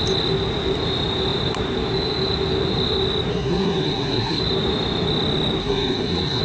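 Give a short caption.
Insects trilling in a steady high-pitched chorus over a continuous low rumble.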